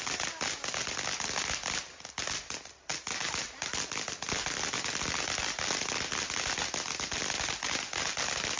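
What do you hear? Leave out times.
Firecrackers going off in a rapid, crackling string of bangs.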